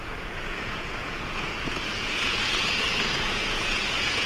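Steady rushing running noise of an N-scale model train, picked up by a small camera riding on it. A higher hiss swells from about two seconds in as an oncoming model train passes close by on the next track.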